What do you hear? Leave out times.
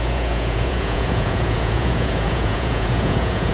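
The outdoor unit of a 5-ton ducted air conditioner running under refrigerant charge, its compressor and condenser fan making a steady hum and rush of air.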